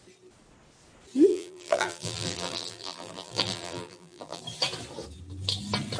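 Chocolate-coated popcorn being tossed and stirred by gloved hands in a large stainless steel mixing bowl: rustling and crunching with light clicks against the bowl. It starts about one and a half seconds in, just after a brief squeak, and stops shortly before the end.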